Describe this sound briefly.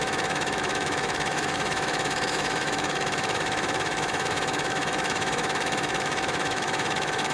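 Steady mechanical whirr of an 8 mm film projector running, with a constant hum-like tone over an even clatter.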